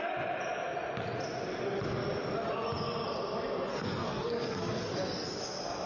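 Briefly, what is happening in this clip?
Basketball game in an echoing sports hall: the ball bouncing on the court floor over and over, sneakers squeaking in short high chirps, and players calling out to each other.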